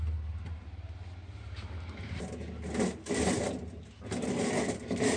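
Copper refrigeration tubing scraping and rattling against the freezer's metal inner liner as it is handled and laid into place, in loud irregular bursts from about halfway through, over a steady low hum.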